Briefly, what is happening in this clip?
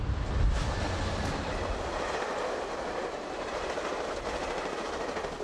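VIA Rail passenger train passing at speed: a steady rush of wheels on the rails with some clickety-clack, over wind buffeting the microphone.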